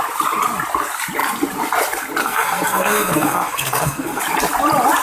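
Feet wading through shallow muddy stream water: irregular sloshing and splashing steps.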